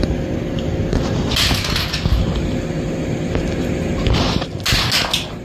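Scattered soft knocks and scuffs of a cat running after a thrown toy on a hard floor, with a few short rustling bursts.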